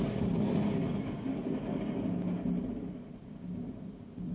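Thunderclap from a very close lightning strike: a sudden crack that breaks into a heavy, low rumble, dying away slowly over about four seconds.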